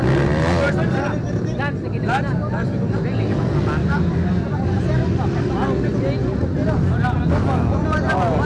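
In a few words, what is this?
dirt bike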